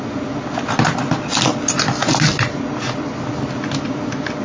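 A quick cluster of small clicks and scrapes, starting about a second in and lasting under two seconds, from fingers prying at the circuit board and plastic body of an opened Nikon Coolpix 5200 compact camera, trying to pop the board up. After that there is only faint room tone.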